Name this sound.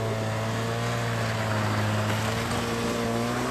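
snowmobile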